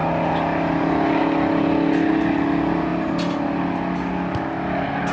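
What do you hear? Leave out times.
High-performance car at full throttle on a standing-mile top-speed run, its engine note climbing as it accelerates.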